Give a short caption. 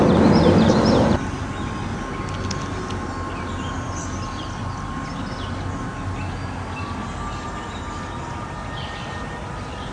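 Short freight train rolling past, a steady rumble of wheels on rail that slowly fades as it moves away.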